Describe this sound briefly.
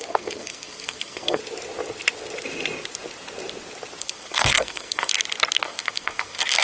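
Underwater recording.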